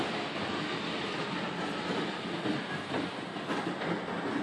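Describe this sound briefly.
Roller coaster car running along its track: a continuous rumble and rattle of the wheels, with a few sharp knocks.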